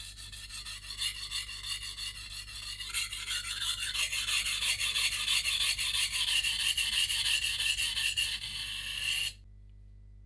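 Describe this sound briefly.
VG10-core santoku blade ground back and forth on a coarse 180-grit whetstone in rapid, rhythmic, gritty scraping strokes.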